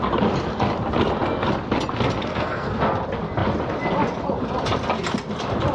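Super73 electric bike bumping down a flight of stairs, its frame and fittings rattling and knocking on step after step.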